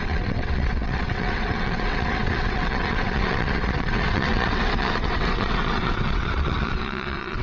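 Twin JetCat 120 model jet turbines of an RC F-15 running at a ground test run, loud and steady with whining tones over the jet noise; briefly quieter near the end.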